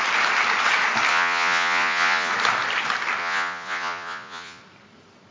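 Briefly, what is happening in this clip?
A large audience applauding.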